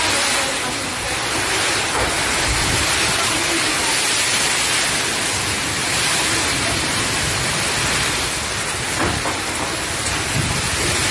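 Heavy wind-driven cyclone rain pouring down, swelling and easing with the gusts. One sharp knock a little under nine and a half seconds in.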